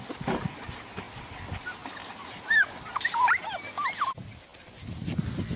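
Golden retriever puppies whimpering and yipping: a cluster of short, high, rising-and-falling cries about three to four seconds in that cuts off suddenly. After that there is a softer low rustling.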